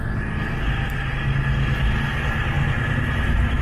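Steady road and diesel engine noise inside a semi-truck's cab at highway speed.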